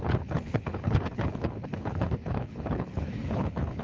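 Diesel locomotive at speed heard from inside its cab: wind buffeting the microphone through the open cab window, over the engine and running gear, with many quick, irregular knocks and rattles.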